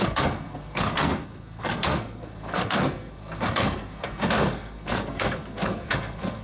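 Lowrider car hopping its front end on hydraulic suspension: a run of sharp bangs, roughly one or two a second, as the hydraulics fire and the car comes up and slams back down.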